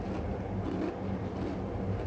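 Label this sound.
eating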